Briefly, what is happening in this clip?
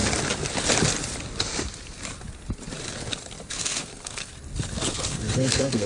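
Plastic bags and wrap crinkling and cardboard boxes scraping as gloved hands rummage through bagged produce, with an indistinct voice now and then.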